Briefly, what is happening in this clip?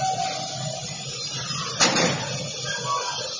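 Low rumble of a passenger train pulling out of the station.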